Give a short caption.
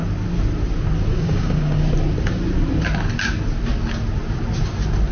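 A few sharp clinks of metal bowls and utensils on a stone worktop.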